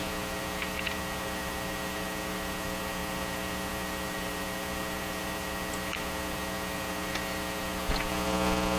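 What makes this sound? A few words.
mains hum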